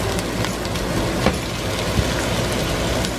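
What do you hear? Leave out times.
Onion and ginger sizzling steadily in hot oil in a nonstick frying pan, with scattered sharp clicks and knocks of a spoon against the pan as raw chicken thighs are laid in.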